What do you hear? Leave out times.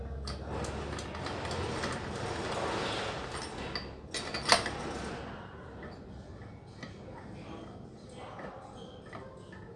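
Metal clinks, taps and tool clatter as a Stihl MS 660 chainsaw's engine is taken apart by hand, with scattered small knocks throughout.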